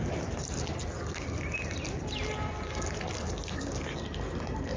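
A cat chewing and biting raw fish: irregular small clicks of its jaws over steady low outdoor background noise.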